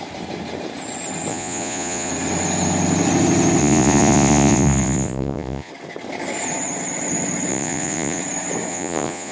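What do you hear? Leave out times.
Box Chevy Caprice's engine revving in two long surges as the car is driven up the ramps onto a flatbed car trailer, with a high, wavering squeal over the revs.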